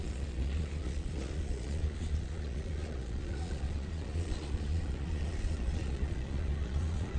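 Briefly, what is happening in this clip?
Freight cars of a passing Norfolk Southern freight train, boxcars, a centerbeam lumber flatcar and covered hoppers, rolling by. Steel wheels on rail make a steady low rumble, with scattered clicks as the wheels cross rail joints.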